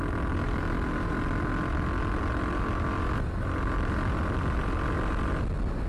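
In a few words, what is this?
motorcycle engine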